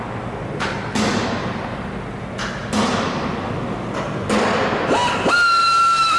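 A few sharp knocks as metal parts are handled and positioned. Then, about four and a half seconds in, a small air drill spins up to a steady high whine, back-drilling holes through aluminium joining pieces.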